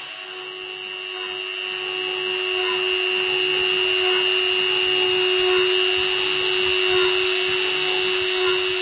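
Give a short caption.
Dremel 300 rotary tool in a homemade CNC router, spinning a 45-degree engraving bit as it cuts small dots into wood.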